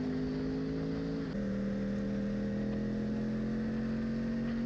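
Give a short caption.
2010 Yamaha R1's crossplane inline-four engine at full throttle on track, heard from onboard.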